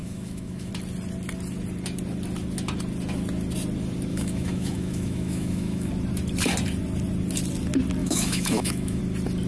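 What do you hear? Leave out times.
Raw beef leg being handled and pulled apart by hand over a steel plate.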